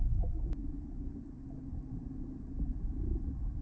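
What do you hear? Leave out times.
Muffled low rumble of water moving around an underwater camera's housing, with a few faint clicks.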